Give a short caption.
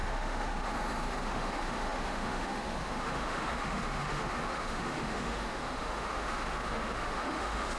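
Dacia Duster SUV's engine running steadily as the car is driven and manoeuvred through an underground car park, heard as a steady rumble and hiss off the concrete.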